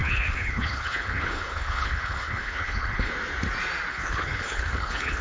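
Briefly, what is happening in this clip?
Many crows cawing at once in a continuous, clamorous din, with footsteps thudding on a dirt path.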